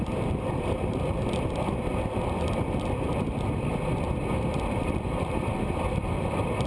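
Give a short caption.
Steady loud rush of wind and tyre noise on a bicycle-mounted GoPro's microphone as a road bike is ridden at racing speed.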